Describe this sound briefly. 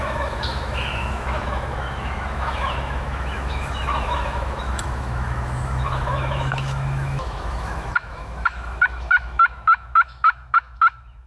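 A wild turkey gobbler gobbling over a steady background hiss.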